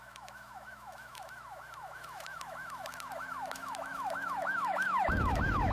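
A siren wailing in a quick, repeating rise and fall, about three cycles a second, fading in and growing steadily louder, with faint scattered clicks. About five seconds in, a loud low rumble comes in underneath.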